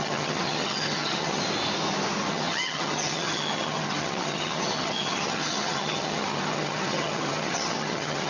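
Bird-house ambience: scattered small bird chirps over a steady background hiss, with one loud, short call about two and a half seconds in.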